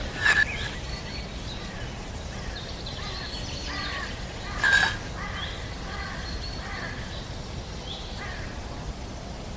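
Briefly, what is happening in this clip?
Steady outdoor background noise with birds chirping here and there.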